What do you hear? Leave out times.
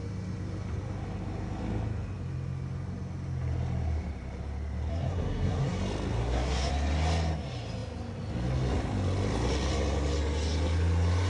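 Straight-piped Caterpillar C15 diesel in a semi truck running loud on the road.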